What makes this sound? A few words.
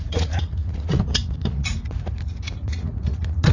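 hose bib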